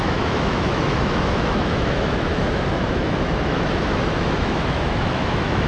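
Kootenai Falls on the Kootenai River: a close, steady rush of falling white water, even and unbroken throughout.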